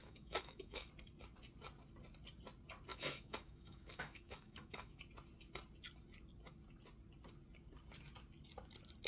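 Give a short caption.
A person eating with his fingers, chewing and crunching crisp food close to the microphone. Irregular small crunches and clicks.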